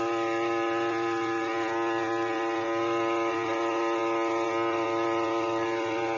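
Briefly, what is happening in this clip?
Pneumatic air scribe running steadily as its stylus works the rock matrix beside a small fossil crab, a loud buzz holding one pitch throughout.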